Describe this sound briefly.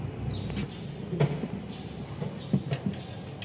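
Sparse metallic clicks and clinks from hands and tools working on the open valvetrain of a Mitsubishi 4N15 cylinder head (camshafts and rocker arms) during a valve clearance adjustment.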